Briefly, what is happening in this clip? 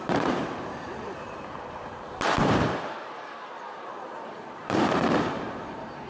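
Aerial fireworks bursting overhead.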